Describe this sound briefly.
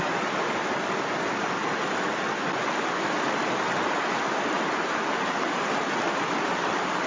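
Mountain river rushing steadily through whitewater rapids.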